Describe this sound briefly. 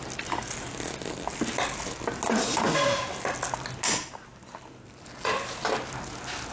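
Scissors snipping through king crab shell.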